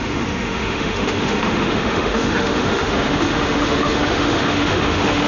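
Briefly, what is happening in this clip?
Diesel earthmoving machinery working.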